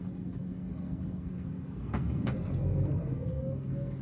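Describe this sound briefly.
Mercedes-Benz Conecto O345 G articulated bus running.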